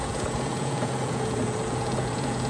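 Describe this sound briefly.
An engine running steadily with a low, even hum, along with some rattling mechanical noise.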